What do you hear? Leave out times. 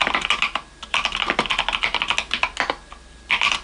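Typing on a mechanical keyboard with lubed Kailh Pro Purple tactile switches, an aluminium plate and OSA keycaps. Quick keystrokes come in runs.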